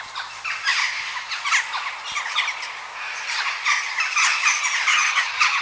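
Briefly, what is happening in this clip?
Jackdaws calling: a dense, unbroken stream of short, overlapping calls.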